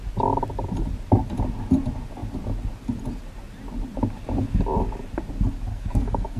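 Muffled, irregular knocks and thumps of gear being handled against a plastic fishing kayak's hull, over a low rumble.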